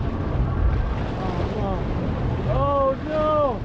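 Wind buffeting the microphone over the low, steady running of a boat's outboard motor, with water splashing at the stern as a hooked fish is brought alongside. About three seconds in, a man's voice gives two long, drawn-out calls.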